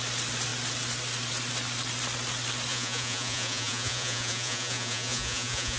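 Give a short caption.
Cabbage and bacon sizzling steadily in a cast-iron skillet, over a steady low hum.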